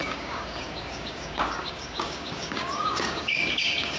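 Tennis rally on a hard court: sharp knocks of the ball off the racquet strings and the court, spaced about a second apart, with the loudest just after the start and a cluster near the end. A brief squeak comes late on, and small bird chirps run underneath.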